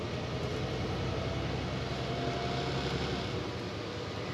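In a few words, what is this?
bus engine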